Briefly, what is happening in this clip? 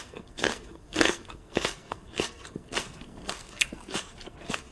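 A run of quick, irregular wet lip smacks and clicks from a woman kissing a small white dog up close.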